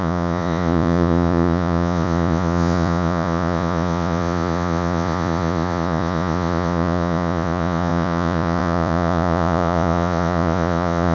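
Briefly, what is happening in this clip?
Diesel trains running in a station: a steady engine drone with many even tones, from a Class 43 HST power car standing at the platform and a Class 165/166 Networker Turbo diesel unit moving along the platform.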